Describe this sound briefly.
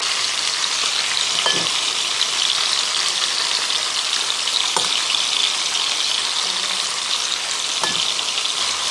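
Marinated chicken pieces shallow-frying in hot oil in a pan.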